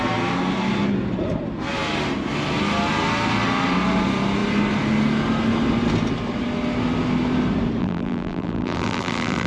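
Ford Ranger race truck's engine pulling hard under acceleration, heard from inside the cab. The pitch climbs, drops briefly about one and a half seconds in, climbs steadily again, and dips once more near the end.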